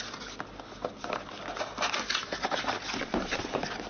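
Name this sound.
plastic bag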